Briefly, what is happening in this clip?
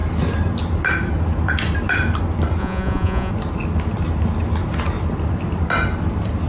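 Close-up eating sounds: wet chewing and lip smacks, with a few sharp clinks of a metal spoon against ceramic plates.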